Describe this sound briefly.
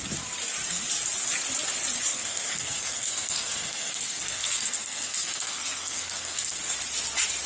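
Rain falling steadily: a fine high hiss of rain with scattered drop ticks.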